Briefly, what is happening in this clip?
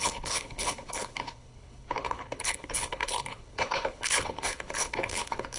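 Hand socket ratchet clicking in quick runs of strokes as bracket bolts are run in.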